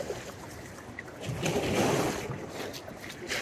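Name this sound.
sea waves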